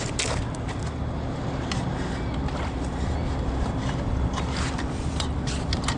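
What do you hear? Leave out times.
A steady low mechanical hum throughout, with scattered clicks and knocks as a small Tohatsu outboard motor is handled and fitted onto an inflatable boat's wooden transom.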